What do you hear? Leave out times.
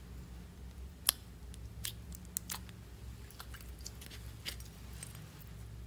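Clear slime being squeezed and peeled by hand out of a plastic tray: scattered soft sticky clicks and pops.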